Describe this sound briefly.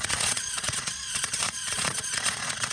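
A power drill running an M35 cobalt hex-shank drill bit through quarter-inch steel flat bar, with a dense rattling chatter as the bit cuts.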